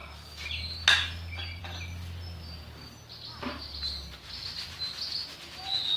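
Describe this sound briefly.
Sharp strikes of a tool chopping wood.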